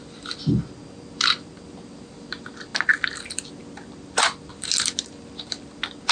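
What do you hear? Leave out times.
Glossy slime being squeezed and worked by hand.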